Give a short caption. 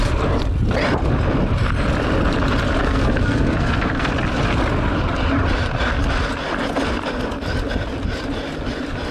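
Mountain bike rolling over dry dirt singletrack heard from a camera on the bike: steady wind rumble on the microphone with tyre crunch and the bike rattling over bumps.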